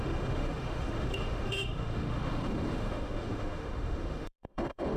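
KTM Duke motorcycle's single-cylinder engine running steadily under way, with wind and road noise. A vehicle horn sounds briefly twice, about one and a half seconds in, and the sound cuts out for about half a second near the end.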